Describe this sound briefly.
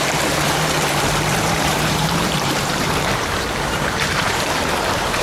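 Jeep driving through a water-filled hole.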